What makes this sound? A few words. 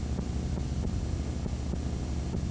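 tape noise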